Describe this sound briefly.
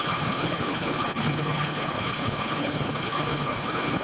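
High-shear batch mixer (batch emulsifier) running steadily while mixing a white liquid in a stainless steel tank: a constant motor hum with a higher steady whine.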